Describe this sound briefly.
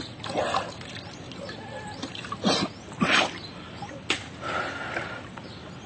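Light water splashing and sloshing around a man wading chest-deep and handling a mesh fish-pen net: a handful of short separate splashes.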